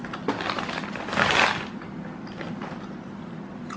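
Plastic snack packet crinkling and rustling as it is handled, with a louder rustle about one and a half seconds in and small clicks around it.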